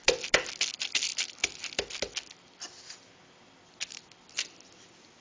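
Paper-backed bubble wrap being handled and its bubbles popped: a run of quick, irregular sharp clicks and small pops, thickest in the first couple of seconds, then a few scattered ones.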